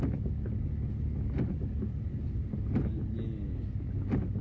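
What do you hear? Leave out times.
Car engine running steadily, heard from inside the cabin.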